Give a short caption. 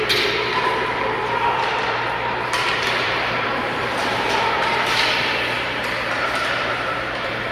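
Ice hockey game heard in the rink: a steady murmur of crowd voices over a low hum, broken by scattered sharp cracks of sticks and puck.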